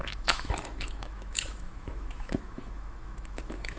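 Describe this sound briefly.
Close-miked biting and chewing of frozen ice cream bars: irregular crisp crunches and small crackles as the frozen coating breaks.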